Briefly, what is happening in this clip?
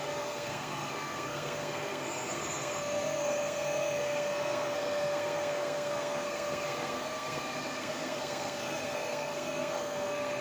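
Five-layer cast stretch film extrusion lines running.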